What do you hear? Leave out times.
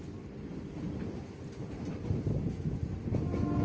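Electric commuter train running, heard from inside the passenger car.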